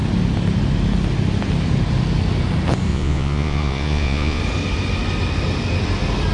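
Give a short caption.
Steady city street traffic.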